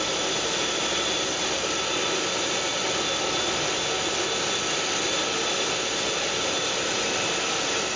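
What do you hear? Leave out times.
MD902 Explorer NOTAR helicopter running on the ground before takeoff, its twin turboshaft engines and turning main rotor making a steady turbine whine over a constant rush of air.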